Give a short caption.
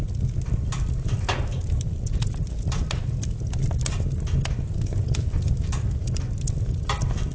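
Wood fire burning: a steady low rumble of flame under irregular sharp crackles and pops from the logs, with a few louder pops scattered through.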